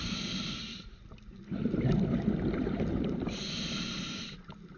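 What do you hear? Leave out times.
A diver breathing through a scuba regulator underwater.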